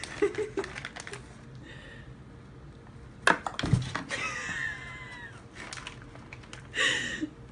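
Scattered cardboard knocks and rustles from a heavy cat shifting in and jumping between open cardboard boxes, with a sharp knock about three seconds in followed by a dull thump.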